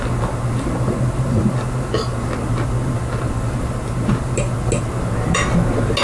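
Fork clicking against a dinner plate and quiet chewing, a few scattered clinks over a steady low hum. Near the end comes one louder, brief noise.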